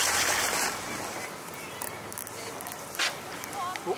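A common dolphin surfacing and blowing: one short, sharp puff of breath about three seconds in, over a soft hiss of water and air. A brief rush of noise fills the first second.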